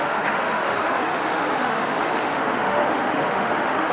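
Steady city street traffic noise: an even rush of passing vehicles that holds at one level throughout.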